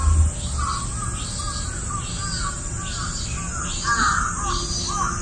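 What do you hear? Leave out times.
Crows cawing repeatedly, over a steady high insect buzz.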